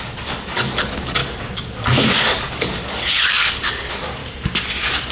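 A hand sweeping sanding dust off a body-filler patch on a bare metal panel: two brief swishes, about two and three and a half seconds in, with small scattered clicks between them.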